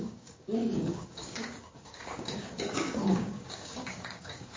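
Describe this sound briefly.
A litter of 52-day-old white Labrador retriever puppies playing with an adult Labrador: short, scattered puppy yips and whines among frequent light clicks and rattles.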